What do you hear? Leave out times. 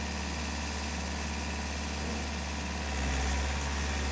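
Compact farm tractor's diesel engine idling.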